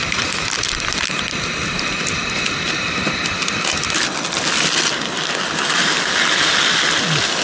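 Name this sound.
plastic packet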